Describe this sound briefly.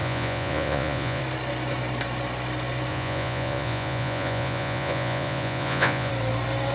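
Kobelco SK03 excavator's diesel engine running steadily while the machine digs.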